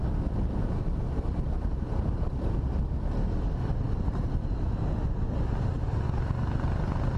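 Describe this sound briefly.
Honda XRE300's single-cylinder four-stroke engine running steadily under way, heard from on board with wind noise over the microphone.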